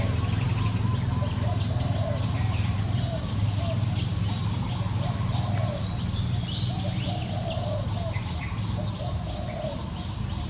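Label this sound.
bird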